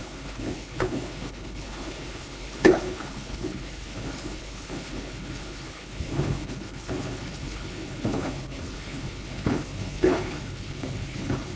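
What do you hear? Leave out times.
Mushroom pieces being stirred through a thick masala in a non-stick frying pan with a spatula: a faint steady sizzle, broken now and then by irregular scrapes and taps of the spatula against the pan.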